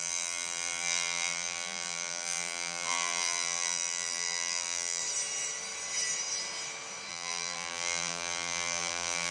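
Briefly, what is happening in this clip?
Handheld circular saw, fitted with a dust-extraction hose, running in one long steady cut through the bottom edge of an old solid-wood door, shaving off wood damaged by damp.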